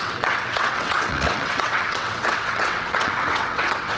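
Church congregation applauding, a steady patter of many hands clapping.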